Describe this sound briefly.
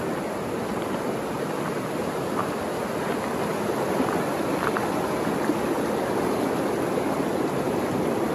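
Shallow, partly frozen mountain river rushing over rocks between shelves of ice.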